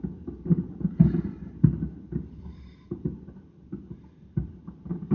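Fireworks exploding in a burning warehouse, heard from far off: about a dozen low, muffled booms at irregular spacing, thinning out in the middle and picking up again near the end.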